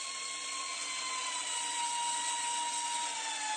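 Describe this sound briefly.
Small brushed universal motor running unloaded.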